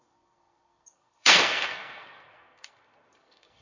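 A single shot from a .460 S&W Magnum revolver: one sharp, very loud report about one and a half seconds in, its echo fading away over the next second and a half. A faint click comes just before the shot.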